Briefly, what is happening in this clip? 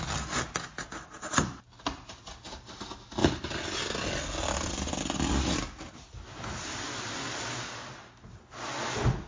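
A box cutter slicing through the corrugated cardboard of a stove's shipping box in long scraping strokes, broken by short pauses. A few sharp knocks come in between.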